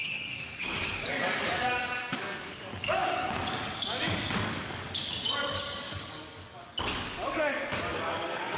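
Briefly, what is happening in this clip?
Indoor basketball game on a hardwood gym floor: sneakers squeaking, the ball bouncing, and players calling out, all echoing in the hall.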